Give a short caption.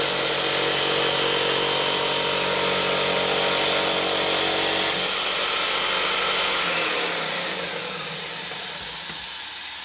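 Jigsaw mounted blade-up under a homemade jigsaw table, running and cutting plywood.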